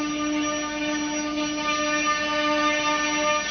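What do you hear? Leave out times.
Twelve-spindle CNC wood carving machine running, its spindles cutting into a wooden board. It makes a steady pitched whine over a hiss.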